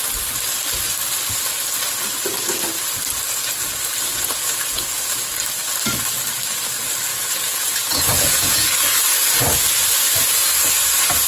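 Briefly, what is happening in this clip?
Diced chicken thigh, about half cooked, sizzling in oil in a wok while a metal wok spatula stirs and scrapes it, with scattered clicks of the spatula on the pan.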